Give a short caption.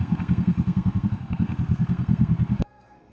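Motorcycle engine running at low speed, its exhaust pulsing fast and evenly.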